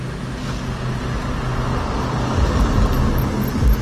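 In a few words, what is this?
engine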